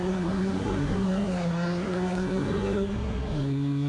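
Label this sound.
car engine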